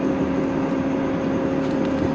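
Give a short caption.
Steady low hum of a running kitchen appliance: one even tone with its overtone over a faint hiss, with a few faint soft ticks.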